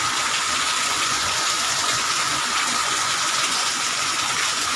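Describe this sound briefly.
Heavy rain pouring down in a steady, unbroken hiss, driven by strong wind.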